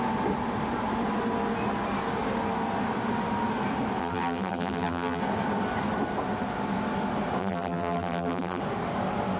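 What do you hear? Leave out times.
Tobu 20050 series electric multiple unit running, heard from inside a motor car: a steady rumble of wheels on track with the faint tones of the GTO-VVVF inverter and traction motors.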